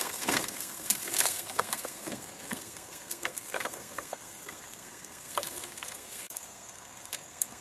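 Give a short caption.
Bamboo being pulled down and hacked with a blade.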